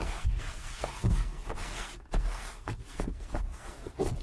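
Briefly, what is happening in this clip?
Hands working a molded cab floor carpet into place: rustling and scraping of the carpet with many light knocks throughout.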